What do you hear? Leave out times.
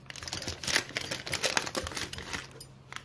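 Packaging being handled during an unboxing: a plastic bag crinkling and tearing and cardboard box flaps rustling, with scattered knocks of handling.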